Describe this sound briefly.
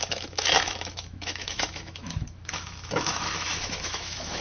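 Crinkling and rustling of a trading-card pack wrapper being handled, with light clicks and slides of cards. It comes in a few short bursts.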